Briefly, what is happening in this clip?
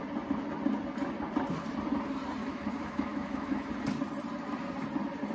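Proscenic 820T robot vacuum running with a steady low hum: it is still cleaning despite the voice command to stop.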